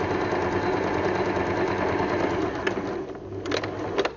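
Domestic electric sewing machine stitching steadily through cotton fabric, hemming the folded corners. It stops a little over halfway through, followed by a few light clicks.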